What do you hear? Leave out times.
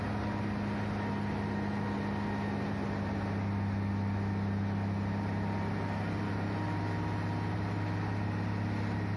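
Wirtgen road milling machine's diesel engine running: a loud, steady drone with a deep hum.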